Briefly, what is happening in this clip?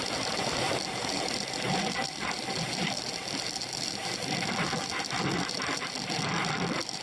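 Racing bicycle ridden at speed, heard through a camera clamped to its handlebar: continuous rattly road and drivetrain noise with many small knocks, swelling and easing as the ride goes on.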